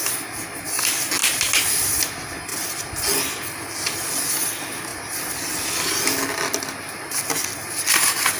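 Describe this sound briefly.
A sheet of printer paper being folded and creased by hand against a wooden tabletop: irregular crinkling with many short, sharp crackles and clicks as the folds are pressed flat.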